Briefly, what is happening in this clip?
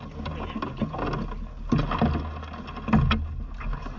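Low rumble of wind and water around a small boat, with scattered knocks and rustles as a cast net is gathered and swung.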